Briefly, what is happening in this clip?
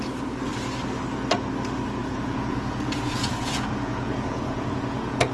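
Metal freeze-dryer trays scraping and clicking as they slide onto the shelf rack of a Harvest Right freeze dryer, several separate scrapes and sharp clicks over a steady low hum.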